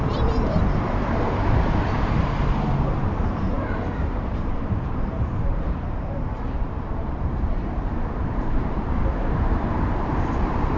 Capturing the sounds down Chatsworth Road through to Elderfield Road
England, United Kingdom, 1 January 2022, 13:28